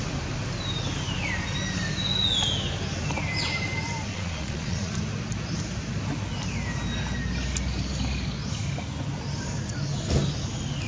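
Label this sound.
bird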